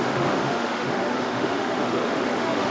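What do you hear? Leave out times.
Steady rushing roar of engine and airflow noise heard from inside a jet aircraft in flight, with a low, even hum underneath.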